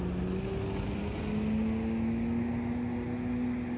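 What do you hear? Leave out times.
A vehicle accelerating.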